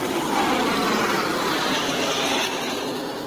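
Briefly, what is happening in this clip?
A jet fighter passing overhead.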